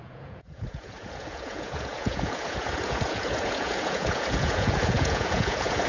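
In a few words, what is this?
stream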